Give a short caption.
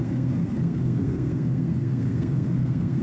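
Steady cabin noise of a Boeing 767-300 airliner in flight: the low, even rumble of its engines and airflow heard inside the passenger cabin while descending.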